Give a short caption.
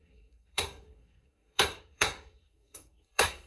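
Hand hammer striking hot steel on an anvil in quick runs of two to five blows with short pauses between, each blow ringing sharply. This is freehand forging, necking down the shank of a forged screw over several heats.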